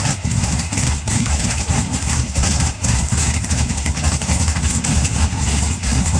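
Twin-turbo drag car engine dropping back from a rev and then idling with a choppy, uneven beat.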